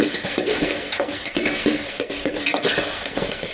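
A spoon stirring potatoes, peas and chicken as they fry in a metal pot, over a steady sizzle. The spoon knocks and scrapes against the pot a few times a second, each knock a short ringing clink.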